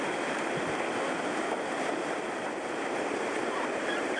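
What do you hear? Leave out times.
Loud, steady rushing of whitewater rapids on a small river running high with snowmelt and rain.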